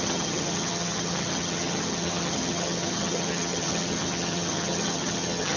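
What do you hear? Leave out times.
Steady hum of commercial kitchen machinery, with a strong low drone and a thin high tone over it. A few light knocks come through.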